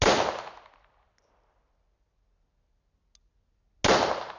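Two pistol shots about four seconds apart from an FN 1910/22 semi-automatic pistol in 9 mm short (.380 ACP). Each is a sharp crack that dies away within about a second.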